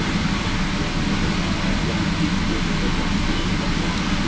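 Indian Pacific passenger train's stainless-steel carriages rolling past, a steady low rumble of wheels on rail with no break.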